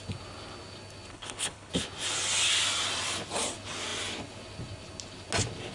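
Shaper's domino-printed adhesive tape being pulled off its roll and rubbed down by hand onto a plywood board, with a short hiss about halfway and a sharp click a little before the end.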